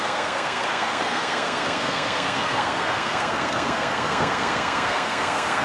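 Steady rushing jet noise from a Boeing 777 freighter's GE90 engines as it rolls along the runway.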